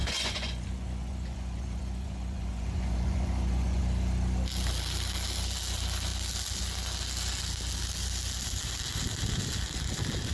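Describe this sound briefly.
MIG welding.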